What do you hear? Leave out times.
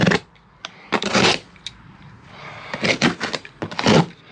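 Utility knife slicing through duct tape and cardboard on a parcel, with scraping and tearing in uneven bursts.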